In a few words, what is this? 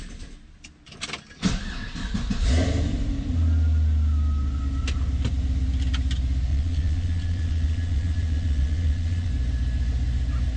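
car engine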